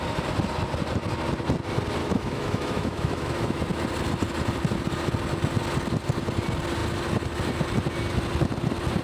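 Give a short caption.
Inside a car driving at speed alongside a moving freight train: a steady road and engine drone.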